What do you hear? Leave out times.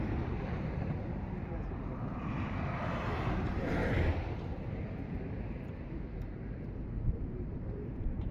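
Highway traffic.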